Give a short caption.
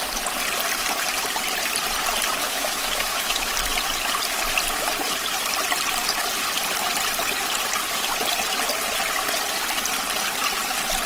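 Soft, steady rain: an even wash of countless small drops falling without let-up.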